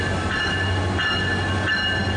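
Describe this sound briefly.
A diesel-hauled passenger train approaching, its engine growing steadily louder.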